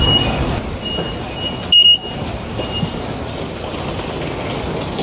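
Station ticket gates beeping as IC cards are tapped: a string of short high beeps at one pitch, the loudest about two seconds in, over the steady noise of a busy station concourse.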